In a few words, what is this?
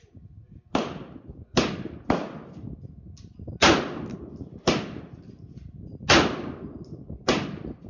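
gunfire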